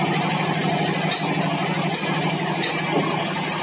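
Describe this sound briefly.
Band-saw headrig of a sawmill running steadily with a low, even drone while it saws meranti timber.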